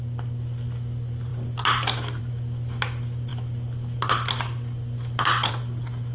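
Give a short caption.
Handheld single-hole punch snapping through black cardstock.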